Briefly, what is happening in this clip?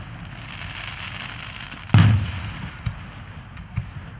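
Aerial fireworks shells bursting in a display.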